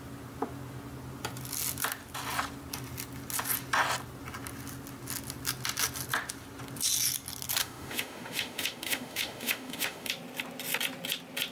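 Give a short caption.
A tiny knife chopping on a small wooden cutting board.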